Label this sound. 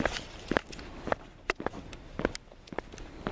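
footsteps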